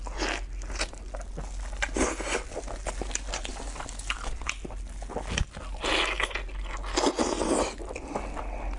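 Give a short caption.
Close-up eating sounds of roast chicken: biting and chewing the meat and skin, with tearing of the meat by hand. Dense, irregular crackly clicks run throughout.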